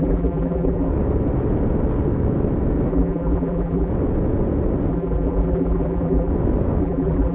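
Bajaj Dominar 400's single-cylinder engine running steadily at high revs at about 150 km/h, mixed with a steady rush of wind noise on the microphone. It holds even throughout, with no gear change or let-off.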